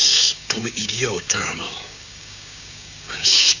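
A man's breathy, whispered voice: a sharp hissing breath at the start and another near the end, with short muttered sounds between them.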